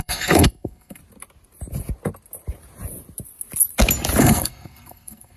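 Car cabin noise stops abruptly at the start, followed by scattered small clicks and a jangle of car keys as someone handles them and climbs out of the car, with a louder shuffling burst about three and a half seconds in.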